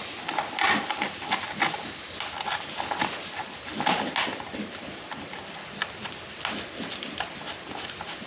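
Irregular clicks and light taps of a hand tool and screws as the screws holding a plastic side cover on an ATV are driven back in, the sharpest clicks a little under a second in and around four seconds in.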